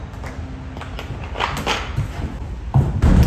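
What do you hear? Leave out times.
Glassware being handled on a hard countertop.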